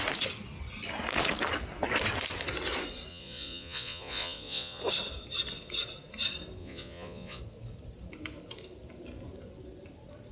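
Close-up handling noise from fishing tackle: a cluster of louder clicks and crunches in the first few seconds, then a run of small, irregular clicks as the rod, reel, line and lure are handled.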